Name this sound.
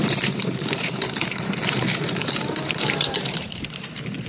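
wagon wheels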